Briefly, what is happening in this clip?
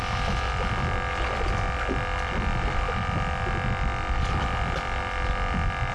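A steady hum made of several fixed pitches, over a low rumbling noise, with scattered light knocks.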